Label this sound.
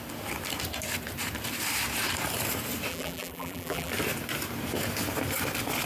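paper notebook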